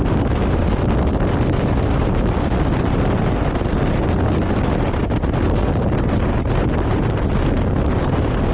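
Steady wind noise buffeting the microphone: a loud, unbroken rumble and hiss.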